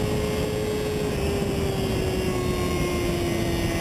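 Sport motorcycle's engine running at high revs, its pitch sinking slowly, under a heavy rush of wind on a camera mounted low beside the front wheel.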